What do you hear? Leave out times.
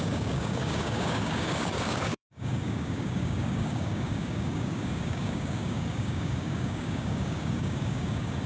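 Steady rush of water pouring through a dam's sluice gates and churning over a rocky riverbed.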